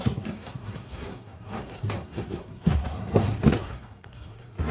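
White foam packing insert being worked up out of a cardboard box: foam scraping and rubbing against the cardboard walls, with a few sharper knocks, the loudest in the middle and near the end.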